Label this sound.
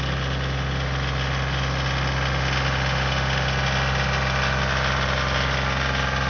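tractor engine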